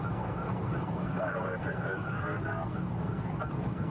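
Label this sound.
police siren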